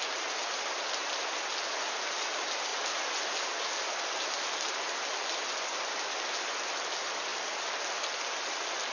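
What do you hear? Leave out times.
Heavy rain falling steadily, a dense even hiss of drops striking the ground.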